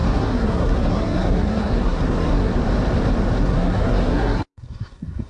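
Steady road and engine noise with wind rush inside a moving vehicle. It cuts off suddenly about four and a half seconds in, followed by footsteps on gravel.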